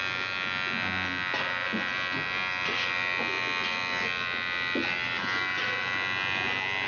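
Electric hair clipper buzzing steadily as it cuts short hair low on the nape, set to zero, with a few brief ticks along the way.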